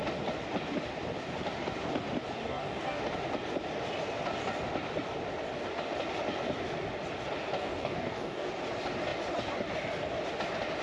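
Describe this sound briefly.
Train running along the rails: a steady rolling rumble of wheels on track.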